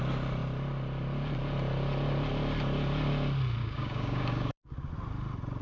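Motorcycle engine pulling steadily up a steep hill climb. About three and a half seconds in its note drops away. A moment later the sound cuts out completely for an instant and then resumes.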